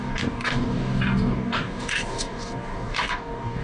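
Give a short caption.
Scattered light clicks and taps of a hard plastic piece knocking against the steel cutter discs of an idle shredder as it is set in place.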